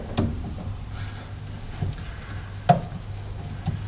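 A few light clicks and taps of a hand tool and metal hardware at a car battery's cable terminal as it is fitted and tightened, the loudest about three seconds in, over a low steady hum.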